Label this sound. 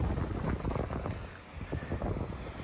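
wind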